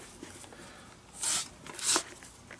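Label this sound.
glove lace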